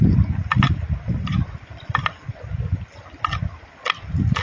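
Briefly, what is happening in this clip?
Chef's knife slicing through a green vegetable into a wooden cutting board.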